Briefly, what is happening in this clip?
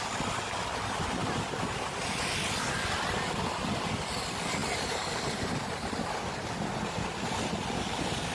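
Wind buffeting the microphone and road noise from a moving vehicle amid street traffic, a steady rushing haze.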